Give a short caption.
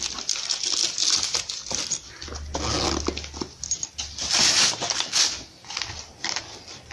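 Handling of a nylon first-aid pouch as it is packed and zipped shut: irregular rustling and scraping of fabric and contents, with a few louder zipper strokes.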